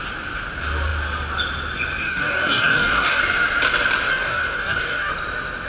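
Ambience of a big echoing sports hall: short, faint squeaks of sneakers on the wooden court and a couple of light knocks, over a steady high hum.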